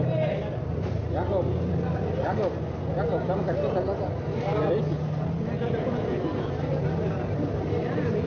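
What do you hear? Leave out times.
People talking, untranscribed and partly in the background, over the hubbub of a busy market, with a steady low hum underneath.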